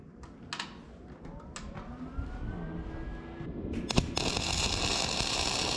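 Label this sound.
welder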